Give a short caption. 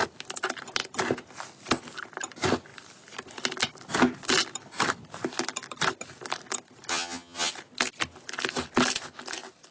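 Hands squeezing and stretching slime, giving rapid, dense clicking and crackling.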